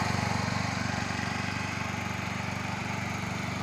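Suzuki Nex single-cylinder four-stroke automatic scooter engine, fitted in a Vespa PX, idling steadily with an even, fast pulse; it sounds less rough than a stock Vespa.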